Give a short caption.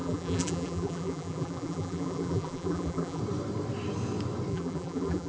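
A steady low rumble.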